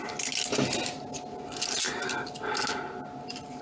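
£2 coins clicking against each other as a stack is handled and thumbed through in the fingers: a few scattered short clicks, the sharpest about two seconds in.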